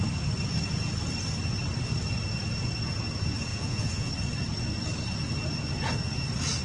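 Steady low rumble with a constant high-pitched whine over it, and a faint short high call near the end.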